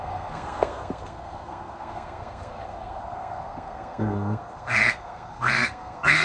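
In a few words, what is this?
duck call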